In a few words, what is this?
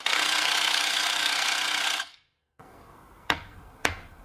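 hammer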